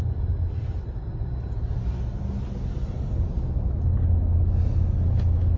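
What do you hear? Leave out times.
Car engine and road rumble heard from inside the cabin while crawling in heavy traffic.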